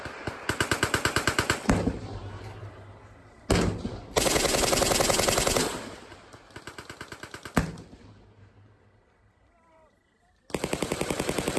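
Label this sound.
machine gun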